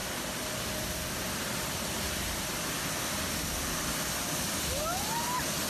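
Steady rushing drone of an inflatable bounce house's electric air blower. About four and a half seconds in, a short rising voice sound cuts in.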